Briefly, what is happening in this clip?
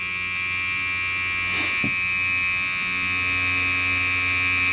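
Electric pump motor of an outboard's hydraulic power trim/tilt unit running steadily with a high whine as the ram strokes in. The unit is being cycled up and down after fluid was added, to work it through and check that it holds.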